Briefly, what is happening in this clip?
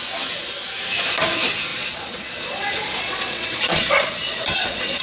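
A metal ladle knocking and scraping against a pan of simmering chicken adobo: about eight sharp clinks at uneven intervals over the steady hiss of the bubbling sauce.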